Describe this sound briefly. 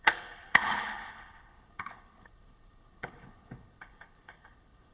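A screwdriver prying the retaining rings off a car's intake hoses, giving scattered sharp clicks and snaps.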